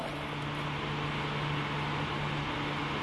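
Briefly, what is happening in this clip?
Skateboard wheels rolling on concrete, with repeated clacks and scrapes as the board hits and slides along a skatepark ledge in frontside noseslide attempts.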